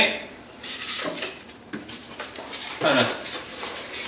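Styrofoam packing blocks squeaking as they rub against each other and the box while being pulled out of a cardboard shipping box, with crackly rustling and light knocks in between. The loudest squeak comes right at the start, and another about three seconds in.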